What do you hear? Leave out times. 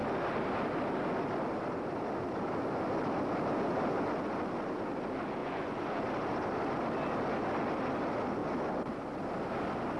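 Steady, unbroken rushing roar of a fast-moving wildfire and its wind on the microphone, the noise firefighters call the freight train.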